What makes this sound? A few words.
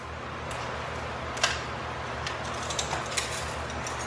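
rifle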